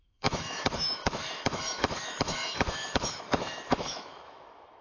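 Glock 26 Gen 5 9mm pistol fired rapidly, a magazine dump of about ten shots in three and a half seconds, with the steel targets ringing as they are hit. The ringing dies away after the last shot.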